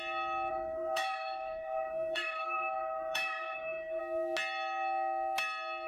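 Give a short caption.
A single hand-rung church bell.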